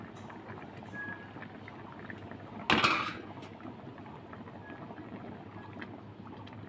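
Katla fish curry boiling in a wok, a steady bubbling with small pops. A little over two and a half seconds in there is a brief loud clatter, about half a second long.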